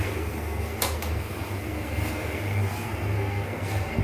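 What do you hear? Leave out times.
Midea wall-mounted oscillating fan running with a steady low hum.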